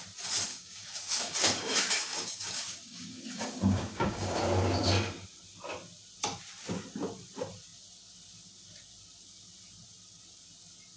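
Steel kitchen utensils and containers handled on a counter: spoons and jars clinking and knocking in quick succession, with a longer scrape about three and a half seconds in and a few last knocks before it goes quiet about seven and a half seconds in.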